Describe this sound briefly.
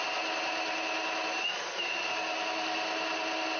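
Milwaukee M18 drain snake running, its drum spinning a 7/8-inch cable down a sewage-backed floor drain. The motor whine is steady.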